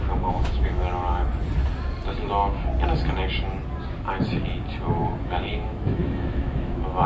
Aussteigen in der verbotenen Stadt? NIEMALS!!! / Leave the train in the Forbidden City? NEVER!!!
Durchsage, DB, Köln-Hamburg, Announcement, DB, Cologne-Hamburg